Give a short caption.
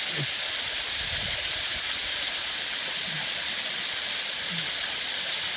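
Thin waterfall splashing down a mud and rock face: a steady, even hiss of falling water.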